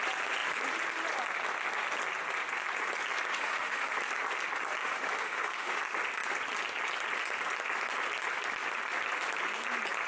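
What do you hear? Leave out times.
Audience applauding steadily, a dense patter of many hands clapping at an even level throughout.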